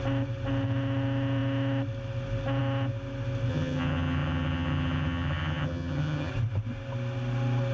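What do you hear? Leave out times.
Tracked 400-plus horsepower stump destroyer's diesel engine running steadily under load while its hydraulic rotating head planes stumps and roots into chips.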